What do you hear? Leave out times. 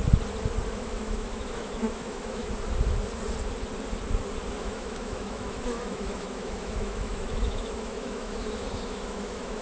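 Honeybees humming steadily around an open hive as their brood frames are lifted out.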